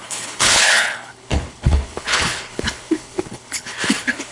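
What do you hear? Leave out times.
A frying pan struck hard against a person.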